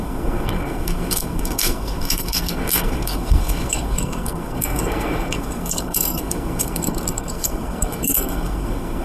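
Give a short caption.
Keys on a ring jangling and clicking as an ASSA Twin Pro key is worked in the keyway of a double euro cylinder, with scattered sharp metal clicks and a few dull handling knocks.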